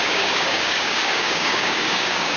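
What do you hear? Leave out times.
Steady splashing and churning water from front-crawl swimming in an indoor pool, a continuous wash of noise.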